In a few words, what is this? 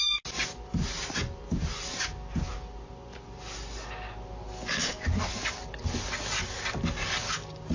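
kitten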